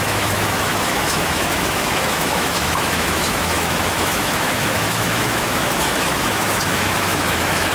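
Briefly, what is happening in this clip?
Steady rain falling, with scattered individual drop ticks and a faint low rumble underneath.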